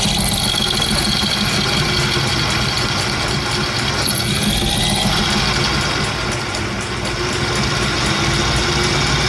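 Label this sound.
lathe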